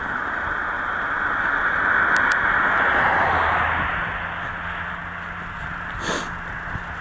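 A car passing on the highway, its rushing noise swelling to a peak about three seconds in and then fading away.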